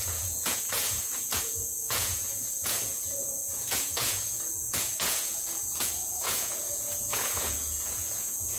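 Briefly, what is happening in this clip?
Steady, high-pitched drone of tropical forest insects.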